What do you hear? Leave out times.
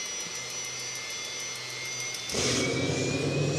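Hughes helicopter's engine being started cold: a rising whine as it spools up.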